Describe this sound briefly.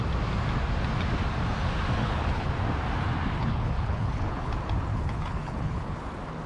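Wind noise on the microphone of a moving bicycle.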